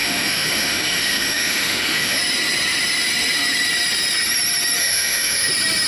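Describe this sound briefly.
ICE high-speed electric train rolling slowly into the station, with steady high-pitched whining and wheel squeal over the running noise.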